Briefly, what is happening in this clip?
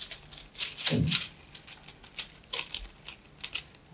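Plastic spring toy's coils clicking and crackling against each other as hands squeeze and flex the spring, in quiet irregular clusters of short sharp clicks.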